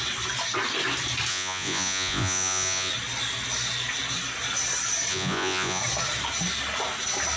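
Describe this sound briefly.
Bathroom sink tap running steadily, with splashes as cupped hands bring water to the face to rinse off shaving lather after the shave.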